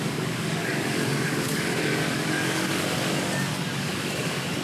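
Steady low background rumble with no distinct calls or impacts.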